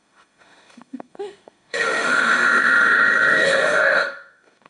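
A person's long, loud burp, starting about two seconds in and lasting a little over two seconds.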